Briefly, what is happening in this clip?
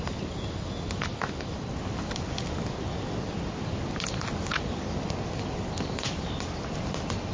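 Wood bonfire of burning logs and branches crackling.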